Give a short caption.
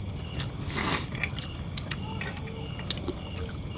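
Night insects chirring steadily in a high, evenly pulsing trill, with a few sharp clinks of a spoon against plates now and then.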